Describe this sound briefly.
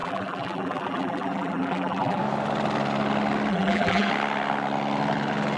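Police helicopter hovering overhead with a steady low hum, over the noise of cars driving past on the road.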